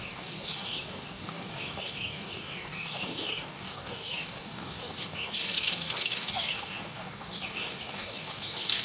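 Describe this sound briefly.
Many small birds chirping and singing, with short high calls and trills overlapping, over a soft outdoor background hiss.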